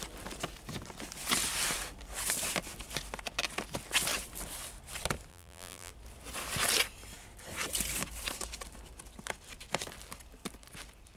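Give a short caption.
Old cardboard LP record jackets being flipped through by hand, each one sliding and scraping against the next: a quick series of dry rasps.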